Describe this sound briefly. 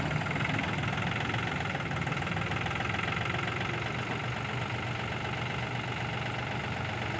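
Yanmar EF393T compact tractor's diesel engine running under load while its rear-mounted rotary tiller churns grass and soil.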